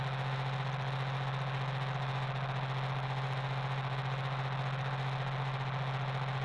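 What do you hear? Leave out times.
Compact tractor engine running steadily at constant speed as the tractor drives, heard close up from its hood: an even drone that holds one pitch throughout.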